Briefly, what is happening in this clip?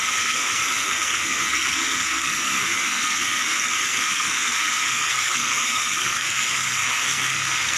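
Water gushing steadily where it spills over a concrete channel edge into a pool, a constant rushing sound.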